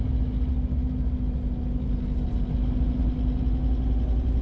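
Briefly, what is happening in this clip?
Scania N230 bus's five-cylinder diesel engine running under way, heard from inside the bus, with a deep rumble and an engine note that rises and falls as the bus speeds up and eases off.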